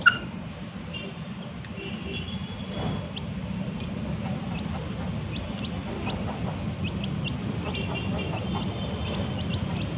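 Domestic chicks peeping in short, high chirps, scattered and more frequent in the second half, over a steady low hum. A single brief, sharp, loud sound comes about a third of a second in.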